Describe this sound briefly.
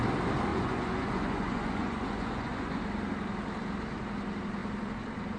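DB Class 641 diesel railcar running past.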